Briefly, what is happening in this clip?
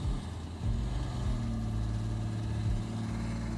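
Kenworth C509 road train's diesel engine pulling steadily.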